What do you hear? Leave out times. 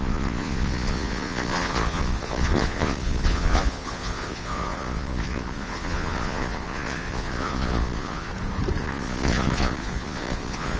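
Mountain bike rolling along a dirt trail: a continuous rumble of tyres on ground, with frequent clicks and rattles from the bike over small bumps.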